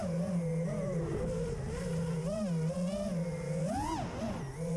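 Motors and propellers of an XL5 v4 FPV quadcopter on a 4S battery, heard from its onboard camera, whining with a pitch that rises and falls with each throttle change. The biggest surge comes about four seconds in.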